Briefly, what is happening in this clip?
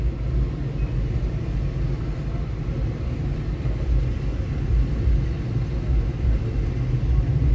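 City traffic heard from a car driving slowly: a steady low rumble of engine and road.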